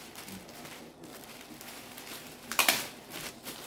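Thin plastic poly bag crinkling and rustling as a jersey is pulled out of it, with one louder crackle about two and a half seconds in.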